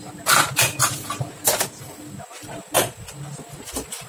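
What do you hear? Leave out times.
Clicks and knocks of hard parts being handled as a roller is fitted back into the fixing unit of a photocopier: a dozen or so sharp, irregular taps.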